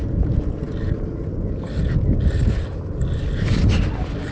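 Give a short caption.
Wind rumbling on the microphone, with the soft whir of a spinning reel being cranked in short turns as a jig is worked back in.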